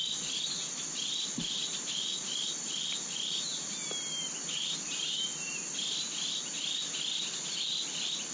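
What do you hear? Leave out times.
Mixed wild bird calls over a steady high insect drone.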